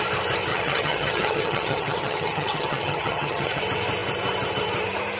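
Stick (shielded metal arc) welding on the steel side plate of an excavator bucket: the arc crackles and sizzles steadily over a low hum, and stops near the end.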